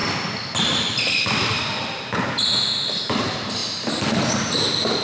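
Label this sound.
basketball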